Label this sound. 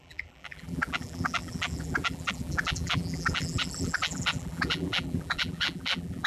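partridge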